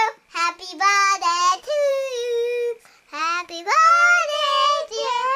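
A young child singing in a high voice, in several phrases of held notes, with a brief pause about three seconds in.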